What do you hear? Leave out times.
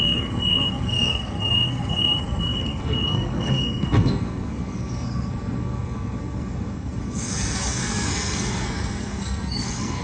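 Sydney Trains double-deck electric train departing.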